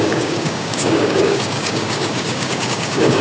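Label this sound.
hands rubbing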